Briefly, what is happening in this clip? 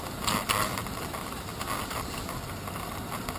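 City street traffic heard from a moving bicycle: engines of passing cars, taxis and a bus, with tyre and wind noise.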